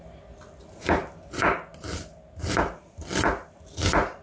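Chef's knife chopping an onion on a wooden cutting board: about six sharp knife strikes at an unhurried, fairly even pace, starting about a second in.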